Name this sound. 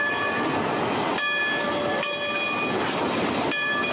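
steam locomotive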